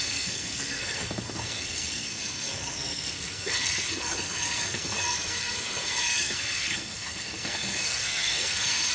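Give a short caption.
Freight-car wheels squealing as a mixed freight train rolls slowly through a tight curve: the flanges grind against the rail in several high, wavering tones over the rumble of the wheels on the track.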